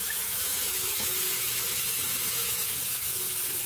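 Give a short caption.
Tofu slices sizzling steadily in hot oil in a frying pan under a chili-soy seasoning sauce.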